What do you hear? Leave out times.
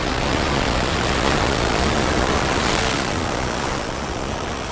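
Ocean surf.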